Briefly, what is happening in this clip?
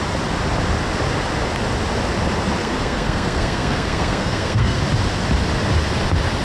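Steady rushing of Svartifoss waterfall and its stream, with wind on the microphone.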